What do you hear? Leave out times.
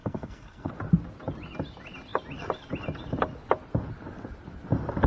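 Irregular knocks, clicks and rattles of gear being handled in a bass boat's storage compartment on deck.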